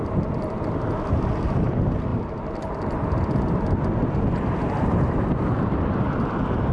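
Steady, loud rushing noise of riding an e-bike along a road: wind buffeting the microphone, with tyre and road noise underneath.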